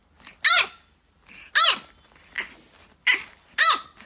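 French bulldog puppy barking: about four short, high yappy barks, each rising and falling in pitch, with a few fainter ones between.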